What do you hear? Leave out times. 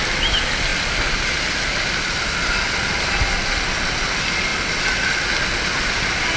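Indoor waterpark din: a steady hiss of spraying and splashing water, with a background of many voices and children's shouts.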